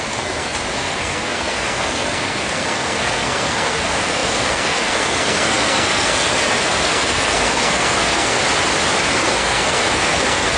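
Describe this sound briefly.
Steady heavy rain pouring onto leaves, the ground and a sheet-metal roof, a dense even hiss.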